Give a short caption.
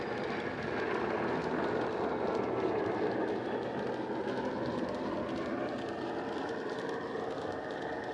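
Simulated Class 37 diesel engine sound from a DCC sound decoder, played through an EM2 speaker in an OO-gauge model locomotive running with a train of wagons.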